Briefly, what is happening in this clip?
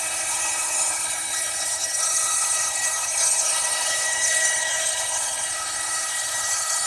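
CNC router spindle milling a bowl into a hardwood block: a steady high whine with the rasp of the bit cutting wood. It is louder during the roughing pass.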